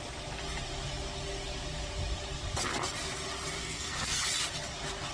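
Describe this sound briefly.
Knee-high rubber rain boots handled, with a couple of soft knocks.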